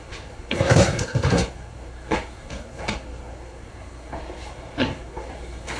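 Handling knocks and clicks as plastic tubing and hive parts are moved and set down: a loud cluster of bumps about a second in, then a few single sharp clicks.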